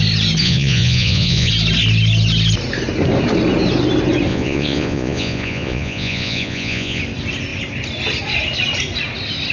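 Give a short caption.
A large flock of small birds chirping and calling continuously.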